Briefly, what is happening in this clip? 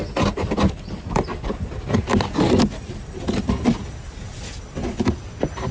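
Utility knife sawing through corrugated cardboard in quick, uneven rasping strokes, with the odd knock as the box is handled.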